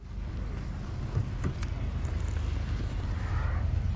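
Car engine running with a steady low rumble, and a couple of faint clicks about one and a half seconds in.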